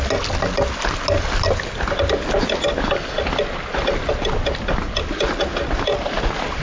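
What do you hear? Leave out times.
Footsteps on a gritty concrete path.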